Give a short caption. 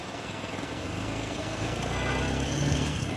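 Motorcycle pulling away and riding along a road.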